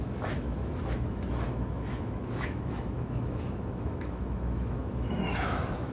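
Thin-wall steel tube being bent round the forming die of a homemade tube bender: a few faint creaks about a second apart, then a louder, longer rasp about five seconds in, over a steady low hum.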